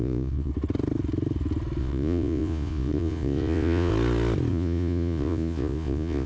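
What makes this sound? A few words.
ATV engine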